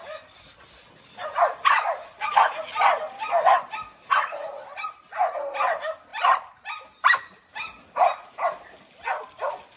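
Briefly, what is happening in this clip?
A pack of dogs barking and yipping excitedly, many barks overlapping in quick succession.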